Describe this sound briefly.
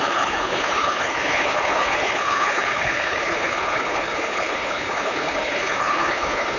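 Hand-held hair dryer with a diffuser attachment running steadily, a steady high whine over the rush of air.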